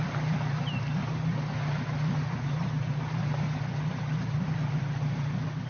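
An engine idling with a low, steady hum.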